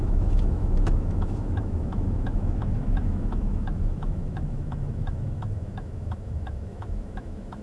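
Turn-signal indicator inside a 2023 Lexus RX 500h's cabin clicking at an even pace of about three ticks a second. It runs over low road rumble that fades as the car slows.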